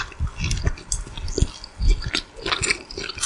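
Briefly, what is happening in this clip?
Close-miked biting into and chewing a soft chocolate-frosted yeast donut with sprinkles.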